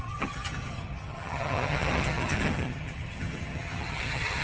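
Tourist road train rolling along a street, its engine and tyres giving a steady low rumble with a rushing hiss that swells about one and a half seconds in. A sharp click about half a second in.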